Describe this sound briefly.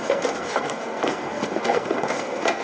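Cardboard DVD gift-set box being handled: a string of irregular taps, clicks and scrapes as it is gripped, lifted and tilted.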